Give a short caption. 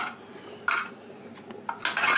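Metal fork scraping canned tuna out of an open tin, clicking and scraping against the can in quick, irregular strokes.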